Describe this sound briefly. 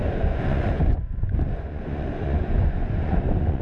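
Steady, loud roar of wind noise on the camera microphone from the airflow of a paraglider in flight, heaviest in the low end.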